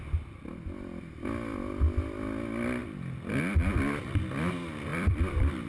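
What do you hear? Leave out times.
Yamaha YZ250F four-stroke single-cylinder motocross bike's engine, heard from the rider's helmet, revving hard and dropping back over and over as it accelerates, shifts and slows round the track. Sharp knocks stand out here and there.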